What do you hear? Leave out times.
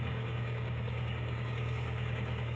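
Fishing boat's engine running steadily under way, a constant low hum that holds the same speed throughout.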